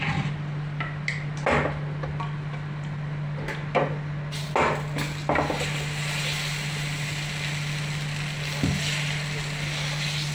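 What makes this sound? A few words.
griddle sizzling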